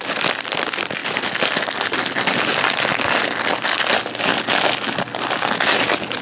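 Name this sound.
plastic bag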